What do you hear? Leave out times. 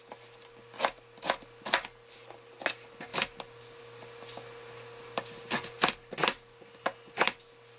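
Kitchen knife chopping Korean winter radish into small cubes on a plastic cutting board.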